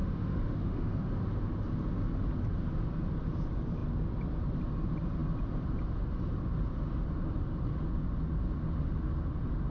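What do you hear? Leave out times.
Dacia Jogger TCe 110's 1.0-litre three-cylinder turbo petrol engine and tyres giving a steady low rumble while driving.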